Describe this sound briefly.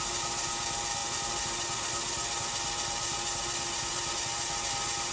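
Electric starter cranking a 186F single-cylinder diesel generator engine.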